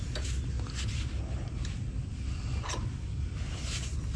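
Small clicks and scrapes of a brass refrigerant-hose fitting being handled at an air conditioner's service valve, a few separate ticks over a steady low rumble.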